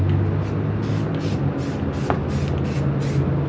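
Aerosol spray-paint can sprayed in a run of short hissing bursts as a test patch, checking that the can sprays evenly and isn't splattering after giving trouble before. A steady low hum runs underneath.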